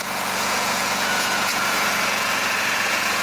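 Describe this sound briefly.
Heavy-haulage truck's diesel engine running, with road and traffic noise.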